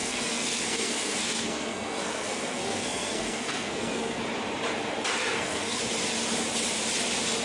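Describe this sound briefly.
Steady running noise of surface-mount PCB assembly line machines.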